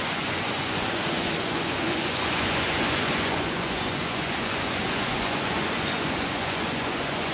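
Steady hiss of rain falling.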